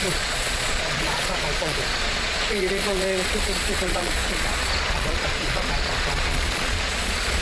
湳仔溝溪, 復興路二段, Daxi Dist. - In the stream
In the stream, Tourists, Traffic sound